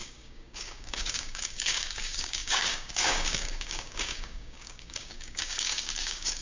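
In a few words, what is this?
card pack wrapper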